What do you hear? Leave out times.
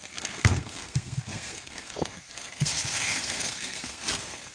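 Rustling and a few light knocks as things are handled and a plastic bucket is picked up inside a fabric enclosure.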